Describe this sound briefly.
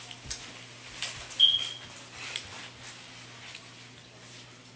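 White plastic clothes hangers clicking and khaki uniform clothes rustling as the hangers are pulled out of them, a handful of separate clicks.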